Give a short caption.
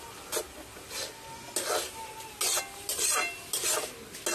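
Metal spatula scraping and knocking against a metal wok as egg curry is stirred, in short irregular strokes.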